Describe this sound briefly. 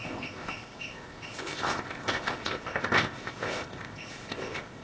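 A sheet of paper being handled and folded by hand: faint rustling with irregular crisp crinkles and creasing snaps.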